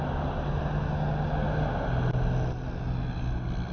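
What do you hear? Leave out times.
Road traffic: a vehicle engine hums steadily.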